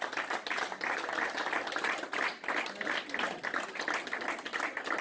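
A small group of people clapping their hands in applause, a dense continuous patter of claps.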